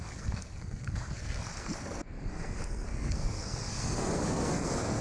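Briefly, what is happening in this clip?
Ocean surf breaking and foam rushing around a microphone held low in the water, with heavy wind buffeting on the microphone.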